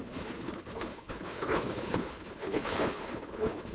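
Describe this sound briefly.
Latex balloons squeaking and rubbing against each other in irregular, cooing-like squeaks as a 260 twisting balloon is tied onto a cluster of inflated balloons.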